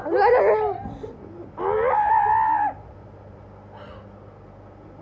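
Excited shrieks from boys, their voices swooping up and down, then one held high-pitched squeal lasting about a second.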